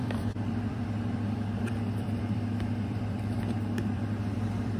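A steady low background hum, like an appliance or electrical hum, with a few faint light clicks.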